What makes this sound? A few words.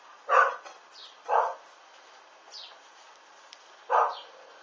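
dog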